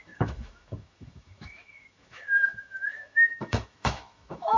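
Someone whistling a wavering tune in snatches, broken by a few sharp thumps of a football being kicked around a small room, the strongest about four seconds in. It ends with a short, loud, pitched vocal cry.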